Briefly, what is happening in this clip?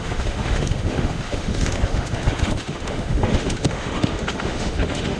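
Wind buffeting the action camera's microphone on a fast mountain bike descent, with the bike clattering and knocking continuously as it runs over a rough dirt trail.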